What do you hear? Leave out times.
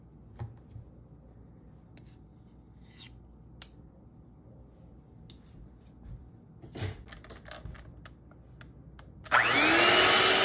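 A few light clicks.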